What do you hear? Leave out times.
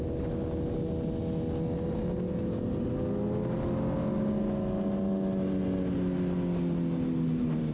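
Motorcycle engines running and revving, their pitch rising and falling as throttles open and close, with several engines heard at once.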